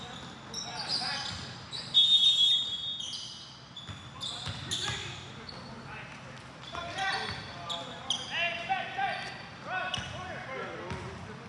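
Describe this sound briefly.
Game sounds on an indoor hardwood basketball court: players' voices calling out in the large gym, the ball bouncing and shoes on the floor.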